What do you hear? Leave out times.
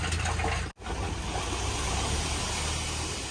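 Diesel engines of a farm tractor and a JCB 3DX backhoe loader running steadily.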